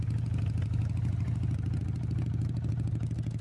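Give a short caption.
A 1985 Harley-Davidson Ironhead Sportster's air-cooled 1000 cc V-twin idles steadily, with an uneven, clattery beat. The owner reports the rear cylinder popping and backfiring badly and running cooler than the front, a fault he has not yet traced.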